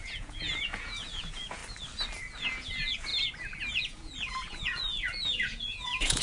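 A flock of resting chickens giving a steady run of short, high chirping calls, several a second, with an occasional lower cluck. A louder, noisy sound comes in near the end.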